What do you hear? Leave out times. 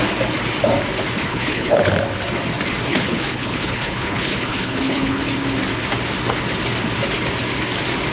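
Steady hum and whir of barn ventilation fans, with heifers moving through a wet concrete pen.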